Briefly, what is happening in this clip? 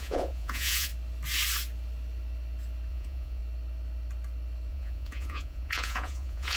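A sheet of paper being handled and folded by hand: soft rustles and rubbing strokes as creases are pressed flat, with a few sharp ticks, over a steady low hum.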